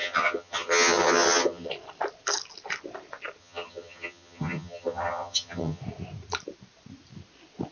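A person slurping a mouthful of thick jjajang ramen noodles about half a second in, then chewing with many small wet smacks and clicks that grow fainter toward the end.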